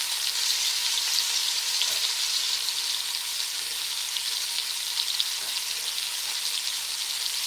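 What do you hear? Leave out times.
Diced onions sizzling in hot bacon grease in a stainless steel pot.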